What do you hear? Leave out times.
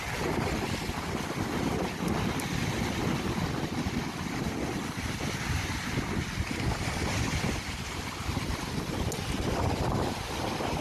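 Small sea waves washing onto a sandy beach.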